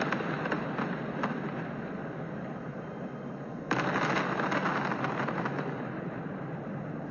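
Fireworks: a wide volley of aerial bursts crackling densely and fading. A second volley starts sharply about three and a half seconds in, crackles, then fades out.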